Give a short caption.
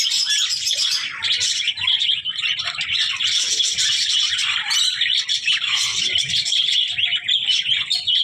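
Budgerigars chattering and warbling, a steady stream of overlapping chirps and squawks.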